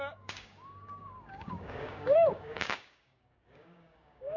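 Fireworks shot from a PVC-pipe launcher: two sharp bangs about two and a half seconds apart, the second the louder.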